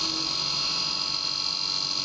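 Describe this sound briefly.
Lathe tool cutting the tenon on a spinning wooden turning, a steady high-pitched squeal over the lathe motor's hum.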